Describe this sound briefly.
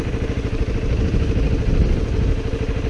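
Motorcycle engine running while riding.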